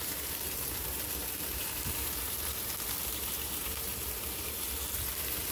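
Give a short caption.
Chopped onion, eggplant and sweet peppers sizzling as they fry in a skillet and are stirred with a spatula.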